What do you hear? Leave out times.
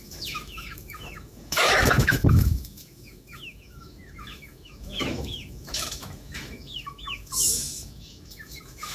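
Chickens clucking, with many short high chirps, as a rooster and young hens forage.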